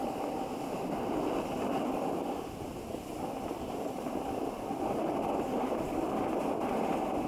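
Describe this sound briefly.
A snowboard sliding and scraping over packed snow, with wind rushing on the camera's microphone.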